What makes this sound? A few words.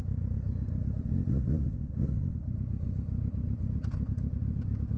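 motorcycle engine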